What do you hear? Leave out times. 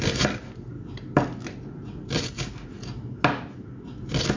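Chef's knife slicing a red onion into wedges on a cutting board.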